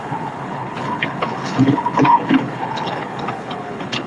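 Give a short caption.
One-ton pickup plowing snow with a Western WideOut XL plow, heard from inside the cab. It is quiet.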